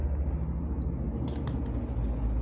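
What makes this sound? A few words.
skimmer and pot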